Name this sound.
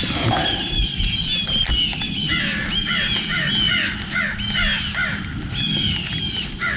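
fishing reel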